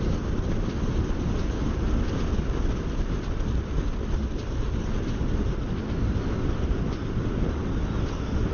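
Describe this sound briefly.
Yamaha motorcycle cruising at a steady highway speed of about 100 km/h, heard from the rider's position: the engine running at constant throttle under a loud, steady rush of wind and road noise.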